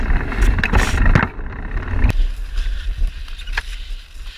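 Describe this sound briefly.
Lapierre X-Control 227 mountain bike ridden down a dirt forest trail, heard from a camera on the bike: a steady rumble of wind and tyres on the ground, with sharp knocks and rattles from the bike over bumps.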